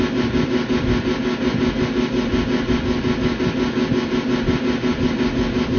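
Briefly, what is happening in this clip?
Steady low machine hum, like a small motor or fan running.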